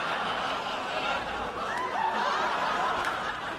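Studio audience laughing, one sustained wave of laughter that starts to die away near the end.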